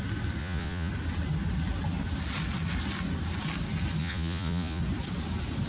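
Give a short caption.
Wind buffeting the microphone outdoors: a steady low rumble, with scattered faint clicks over a light high hiss.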